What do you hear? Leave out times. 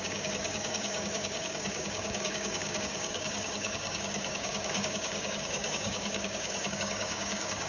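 Watchmaker's lathe running steadily with its small cutter in the collet, the motor and spindle giving an even hum and whine.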